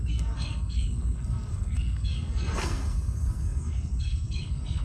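Crows calling over and over in short runs of three or four calls, over a steady low rumble. About three seconds in comes a single sharp swish.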